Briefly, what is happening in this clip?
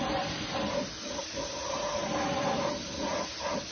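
A bristle wheel brush scrubs inside a foam-covered exhaust tip.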